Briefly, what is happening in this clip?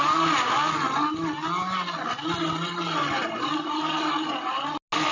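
Electric blender motor running loud, blending strawberries and ice cubes in liquid into juice.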